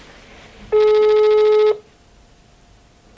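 Telephone ringback tone heard down the line: one steady beep of about a second, starting about half a second in, as the called phone rings at the other end before it is answered.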